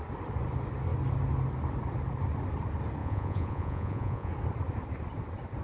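Road traffic rumbling steadily, with one engine's low hum standing out between about a half and one and a half seconds in.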